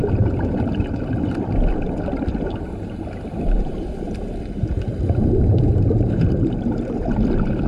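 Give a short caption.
Scuba diver's regulator underwater.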